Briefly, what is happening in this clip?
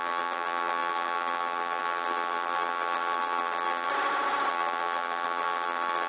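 Grizzly G4003G gunsmith's lathe running under power with a steady whine of several pitches.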